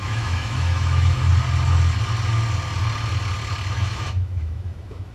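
A motor-driven machine runs for about four seconds, starting abruptly shortly after the beginning and cutting off abruptly.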